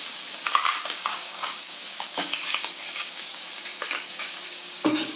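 Goat lung pieces sizzling as they fry in oil in a non-stick pan, a steady hiss with scattered light clicks and a louder knock near the end.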